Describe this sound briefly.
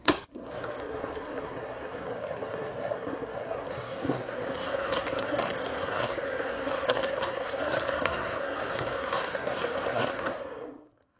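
A few sharp knocks.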